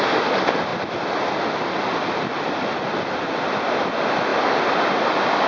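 Surf breaking and washing up on a sandy beach, a steady rush of waves, with wind buffeting the microphone.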